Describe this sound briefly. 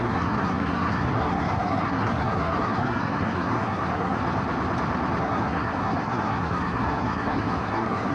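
London Green Line coach's engine running steadily, heard from inside the passenger cabin, with an even drone that does not change.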